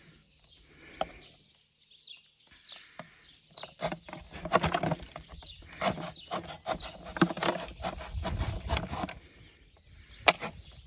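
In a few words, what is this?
knife on plastic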